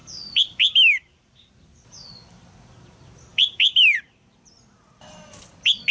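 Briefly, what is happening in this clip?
Female red-whiskered bulbul calling.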